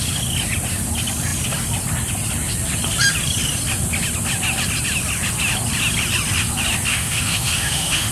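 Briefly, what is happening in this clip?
A roost of wading birds, mostly white ibises, calling.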